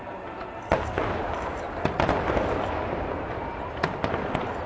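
Aerial fireworks shells bursting in a series of sharp bangs: the first and loudest about a second in, then clusters of bangs around two and four seconds in.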